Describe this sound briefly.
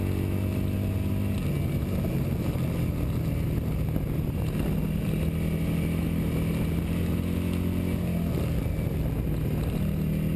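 Motorcycle engine running hard on track, heard from the bike itself.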